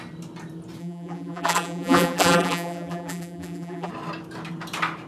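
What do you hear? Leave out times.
Irregular clicks, knocks and rattles, a dozen or so scattered through.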